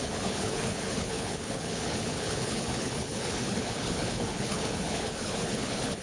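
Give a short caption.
Narrow-gauge steam train running at speed, a steady rushing noise of wheels on rail and air, with a few faint knocks along the way.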